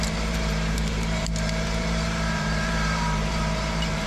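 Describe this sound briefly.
Cub Cadet 1512 garden tractor engine running steadily as the tractor drives along.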